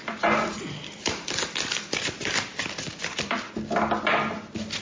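Oracle cards being shuffled and handled by hand: a run of quick, irregular papery clicks and flicks of card stock.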